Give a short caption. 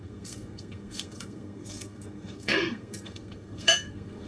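Small kitchen scissors snipping fresh herbs and green onion: scattered short snips and rustles.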